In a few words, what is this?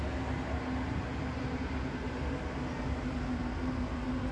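ship machinery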